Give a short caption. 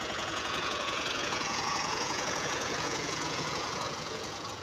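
12-horsepower single-cylinder diesel engine of a two-wheel power tiller, running under load with a steady rapid chugging pulse as it tills the field.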